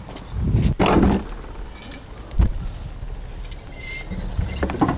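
Cast-iron Dutch oven handled with a pot hook and set down on its metal stand: a knock about a second in, then a sharper, louder iron clank about two and a half seconds in.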